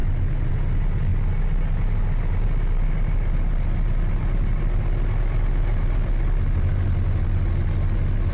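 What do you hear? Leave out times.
Diesel goods truck's engine running steadily under way, heard from inside the cab as a deep, even drone with road noise.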